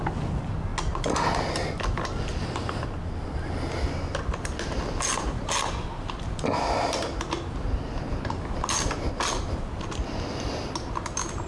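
Socket ratchet with an 8 mm socket clicking in short runs as the bolts of a motorcycle handlebar control clamp are tightened, with small metallic knocks and taps of the tool on the clamp.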